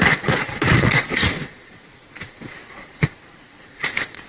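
Woven straw hat rustling and crackling as it is handled: a quick cluster of soft crackles in the first second and a half, then a few isolated clicks.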